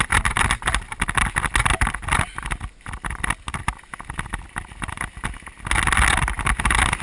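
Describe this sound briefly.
Mountain bike rolling fast over a rough dirt singletrack: wind buffeting the camera microphone with a low rumble, and a constant irregular rattle and clatter as the tyres and frame take the bumps.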